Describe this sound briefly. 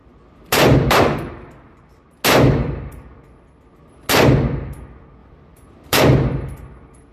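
Slow, steady semi-automatic fire from a 5.56 rifle.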